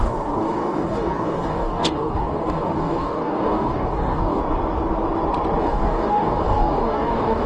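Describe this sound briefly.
Riding noise from a Rad Rover e-bike: a steady whine from its 750 W rear hub motor under pedal assist, over the rumble of wind on the microphone and the fat tyres on pavement.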